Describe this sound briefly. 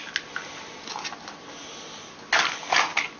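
An egg being opened over a bowl of torn bread stuffing: small clicks of eggshell being pulled apart.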